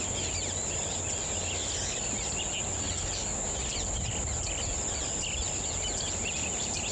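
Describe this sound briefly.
Evening nature ambience: insects keep up a continuous high-pitched trill while small birds chirp softly and often in the background.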